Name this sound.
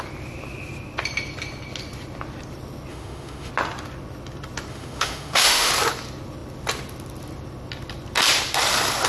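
impact driver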